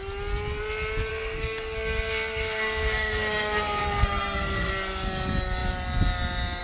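A radio-controlled model aircraft's engine whining steadily, rising slightly in pitch, then falling away and fading about six seconds in. Wind rumbles on the microphone.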